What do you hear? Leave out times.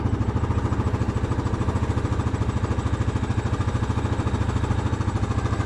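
Four-wheeler (ATV) engine idling steadily, with a fast, even pulse and no revving.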